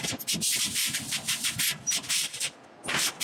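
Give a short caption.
Hot iron block on a forging press.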